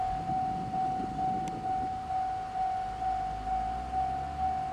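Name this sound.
crossing alarm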